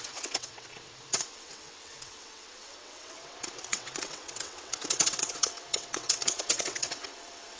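Irregular light clicking of keys being typed on a laptop keyboard, a few scattered taps then a quicker run in the middle, with a short high-pitched squeak near the end.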